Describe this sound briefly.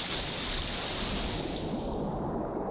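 Whitewater rapid of a high-running river rushing and splashing around an inflatable packraft as it runs through the waves.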